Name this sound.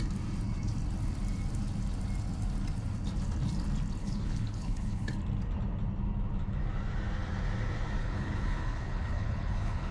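tap water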